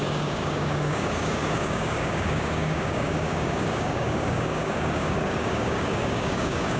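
Ocean surf breaking and washing in, a steady rushing noise.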